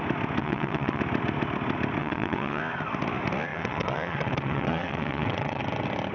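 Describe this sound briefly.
Trials motorcycle engine revving hard and blipping as the bike climbs a steep rocky slope, the pitch rising and falling repeatedly.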